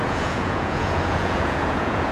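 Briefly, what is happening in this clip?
Steady city street traffic noise.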